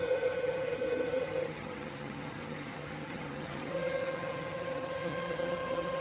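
Harmonium reeds sounding one held note that stops a little under one and a half seconds in, then, about three and a half seconds in, a second, slightly higher note held for about three seconds, over a steady background hum.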